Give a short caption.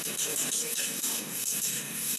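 Metal spatula scraping and clanking against an iron wok as noodles are stir-fried, with sizzling.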